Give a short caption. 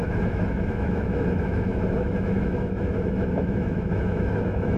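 Hankyu 9300 series electric train with Toyo IGBT-VVVF traction equipment running at a steady speed, heard from inside the car: an even, constant rumble of wheels and traction gear on the rails, with no rise or fall in pitch.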